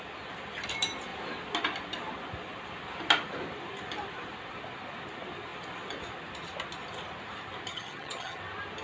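Chopsticks clicking and tapping against a plate as food is picked at: a few sharp clicks in the first few seconds, the loudest a little over three seconds in, then fainter ticks over a steady background hiss.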